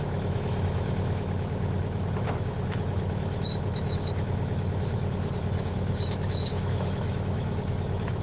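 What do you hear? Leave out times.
An engine idling steadily, a constant low hum, with a few short sharp clicks scattered through it.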